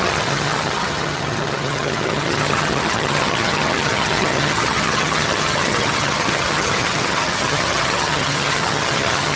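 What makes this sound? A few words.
stream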